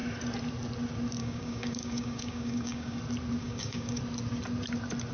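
Metal spoon spreading apple jelly on a split biscuit: soft scattered scrapes and light clicks, with a sharper tick about one and a half seconds in and another about three and a half seconds in, over a steady low hum.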